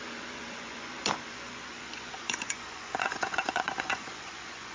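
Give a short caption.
Light clicks and taps of a stainless steel bowl against a glass jar as the last of the ground spice mix is knocked out of it: a single click, a pair.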